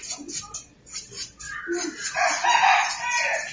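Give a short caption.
Liquid splashing and sloshing as a hand scrubs bicycle parts in a tin of cleaning fluid.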